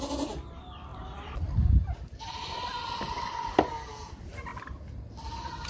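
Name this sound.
goat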